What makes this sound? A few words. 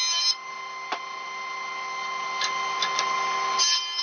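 jointer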